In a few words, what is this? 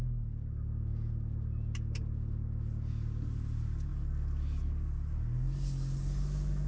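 car engine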